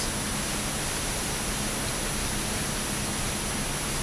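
Steady background hiss with a faint low hum and no distinct events: recording noise or room tone.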